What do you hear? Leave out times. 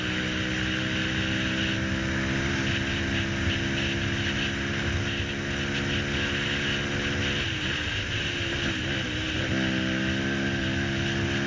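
Dinli 450 quad's single-cylinder four-stroke engine heard on board while riding, its revs stepping up and down with throttle and gear changes.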